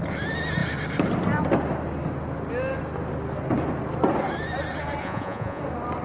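Horses whinnying: two long neighs, one near the start and one about four seconds in, with a shorter call between them, over the sound of horses trotting in a circus ring.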